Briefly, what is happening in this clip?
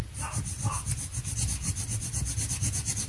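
Spectrum Noir Colour Blend coloured pencil shading a swatch on paper.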